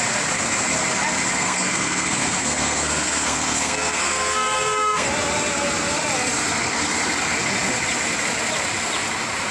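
Steady outdoor background noise of passing traffic, with a vehicle horn sounding once for about a second and a half near the middle.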